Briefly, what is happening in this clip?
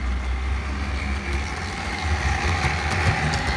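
Model trains running round a model railway layout, with a low motor hum and the rumble of wheels on the track.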